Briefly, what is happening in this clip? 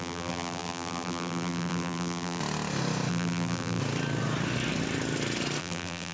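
Racing ride-on lawn mower engines running hard, their pitch rising and falling as the mowers speed up and slow down.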